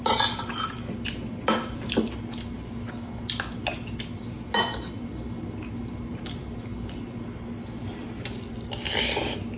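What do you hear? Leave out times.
Metal spoon and chopsticks clinking and scraping against a stainless steel bowl and ceramic dishes while eating, in irregular single clinks with pauses between them, some ringing briefly.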